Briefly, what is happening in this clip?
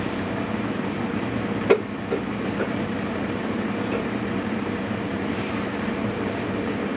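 Steady mechanical hum of a kitchen appliance or fan.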